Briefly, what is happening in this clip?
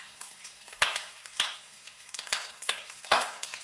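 Thin bacon slices frying in hot fat in a frying pan.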